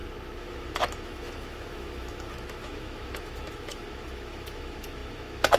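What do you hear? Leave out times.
Precision screwdriver driving small screws into a laptop's bottom case: light ticks and taps of the bit and screws.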